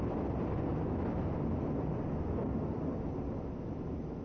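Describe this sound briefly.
Thunder in a rainstorm.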